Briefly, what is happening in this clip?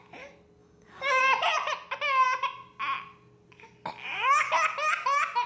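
A baby laughing in about seven high-pitched bouts, separated by short pauses.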